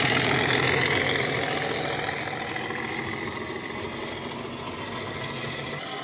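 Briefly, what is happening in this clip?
Recorded British Rail Class 37 diesel engine sound (English Electric 12CSVT V12) from a Loksound 5 decoder, played through a small EM1 speaker in a Bachmann OO-gauge model as it runs.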